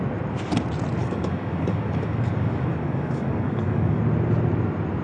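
Steady low rumble of city traffic, with a couple of sharp clicks about half a second in.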